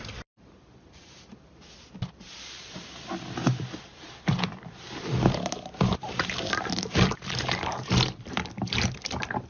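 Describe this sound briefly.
Slime being squeezed and kneaded by hands.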